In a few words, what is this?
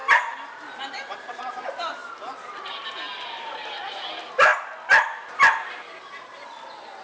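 dog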